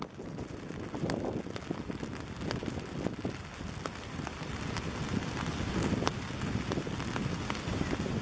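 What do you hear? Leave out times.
Steady rain falling, with many close raindrop ticks over a low rumble.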